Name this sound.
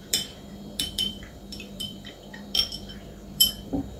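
card handling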